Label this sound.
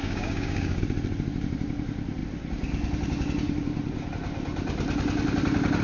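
engine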